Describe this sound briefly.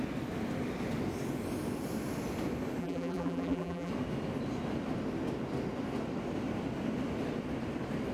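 New York City subway J train heard from inside the car while running at speed: a steady, loud rumble and rattle of steel wheels on the rails.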